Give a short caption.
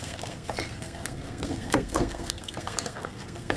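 A German Shepherd biting and chewing a slice of pizza, with irregular crunches and clicks of teeth on the crust throughout. A faint steady hum runs underneath.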